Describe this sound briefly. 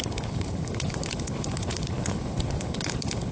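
Log fire crackling in a fireplace: a steady low rumble of flames with frequent sharp pops and snaps.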